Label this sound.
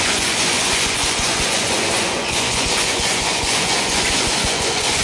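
airsoft gun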